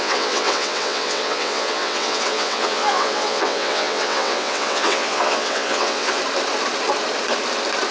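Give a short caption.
Steady hiss of water spraying and splashing along the hull of a pole-and-line fishing boat, with scattered sharp knocks and slaps as fish and poles hit the deck.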